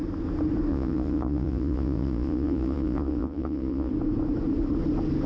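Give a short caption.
Steady rolling and wind noise from a folding bike riding over a concrete sidewalk, picked up by a camera mounted on the bike, with a constant hum and small bumps.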